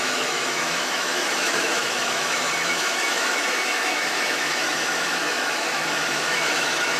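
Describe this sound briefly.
Freshly rebuilt Hoover Junior 1334-A upright vacuum cleaner running on carpet, a steady rush of air and motor whine, rising and falling slightly as it is pushed back and forth.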